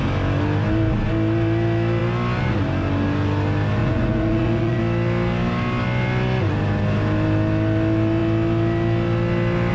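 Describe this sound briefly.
Porsche Cayman GT4 race car's flat-six engine heard from inside the cockpit at full throttle on track. Its pitch climbs through the revs and drops sharply at each upshift, several times over.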